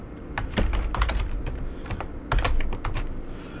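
Computer keyboard being typed on: a dozen or so quick, irregular keystrokes as a short word is typed into a code editor.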